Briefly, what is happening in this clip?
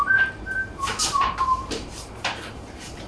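Someone whistling a handful of short notes, some rising and some falling, over short hissing sounds and a low steady hum.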